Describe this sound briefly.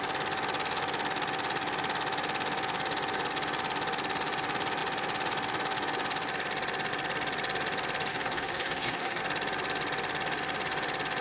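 Super 8 film projector running steadily, its mechanism giving a constant hum with a fine rattle underneath.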